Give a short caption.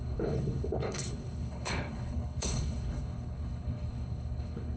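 Metal pliers clicking and knocking against a stuck oil filter and the parts around it as they are worked into position. There are a few separate sharp clicks.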